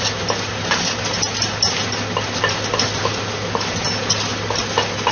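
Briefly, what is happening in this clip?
A metal spoon scraping and tapping against a small dish as spices are pushed off it into a frying pan of diced squash: irregular light clicks and scrapes over a steady low hum.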